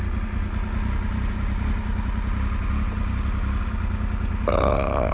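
Motorcycle engine running steadily as it is ridden, with a short pitched sound about four and a half seconds in.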